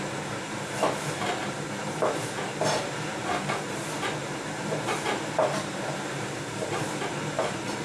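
Kitchen knife cutting through cherry tomatoes and tapping on a plastic cutting board: short, irregular soft taps over a faint steady hiss.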